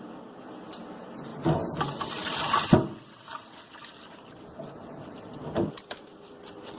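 Water poured from a stainless steel pot through a plastic colander into a metal sink, splashing louder for about a second and ending in a sharp knock about two and a half seconds in, then trickling as the soaked fried bean curd sticks drain.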